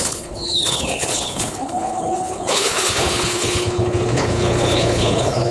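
An engine starts with a sudden burst about three seconds in, then runs with a low fast-pulsing note, loudest near the end. Caged songbirds give short high chirps throughout.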